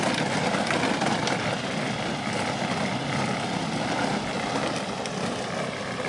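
Kids' battery-powered ride-on quad driving: a steady whir from its electric drive motors and gearboxes, mixed with its plastic wheels rolling on wet pavement.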